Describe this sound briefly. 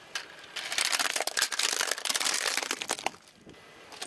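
Car tyre rolling over and crushing objects on asphalt, among them a plastic toy package.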